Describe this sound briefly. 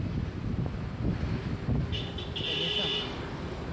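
Road traffic, with cars and motor vehicles running past, and wind rushing over a microphone carried on a moving bicycle.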